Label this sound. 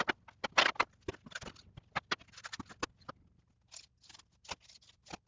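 clamps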